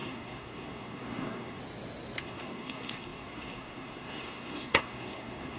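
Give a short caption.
Scattered small clicks and taps from a screwdriver and the plastic parts of a Canon EOS 60D's top cover, as the screw holding the power switch's contact brush is tightened.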